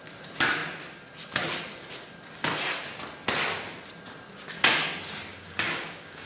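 Sharp slapping smacks of punches and blocks landing on arms and padded forearm guards in a punch-defence partner drill, about one a second, each trailed by a short echo of the hall.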